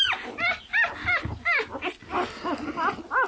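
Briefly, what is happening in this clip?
Six-day-old puppies squeaking and whining as they jostle to nurse.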